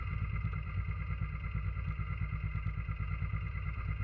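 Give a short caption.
Sport motorcycle engine heard up close from a camera mounted on the bike.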